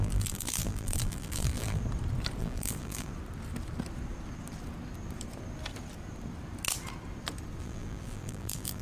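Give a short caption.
Dry twigs snapping and cracking as they are broken and laid on a small wood fire between stones: about a dozen irregular sharp cracks.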